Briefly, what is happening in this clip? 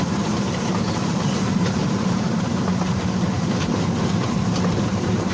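Wulai's small narrow-gauge tourist trolley train running along its track, heard from inside the car: a steady rumble and rattle of wheels on rails, with a faint steady whine above it.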